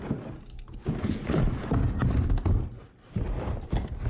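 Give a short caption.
Cardboard shipping box being opened by hand: packing tape ripped off and the cardboard flaps knocked and scraped, a dense run of irregular knocks and rustles.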